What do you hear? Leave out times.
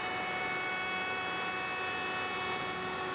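Asphalt paver working with a bottom-unloading asphalt trailer feeding its hopper: heavy diesel machinery running steadily, a constant drone with several steady whining tones held throughout.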